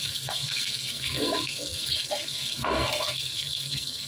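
Cumin seeds and asafoetida sizzling in hot oil in a kadhai, a steady high hiss with small crackles. A short, louder knock about three seconds in.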